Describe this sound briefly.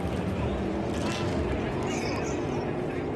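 NASCAR stock car V8 engines running on the track as cars go by, with a crowd of spectators cheering and shouting over them.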